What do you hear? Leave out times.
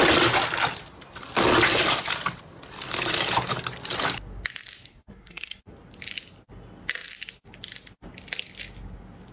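Slime being pressed and kneaded by hand.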